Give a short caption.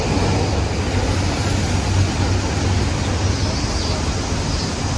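City street ambience: a steady low rumble of road traffic.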